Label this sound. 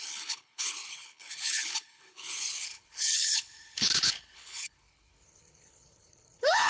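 scraping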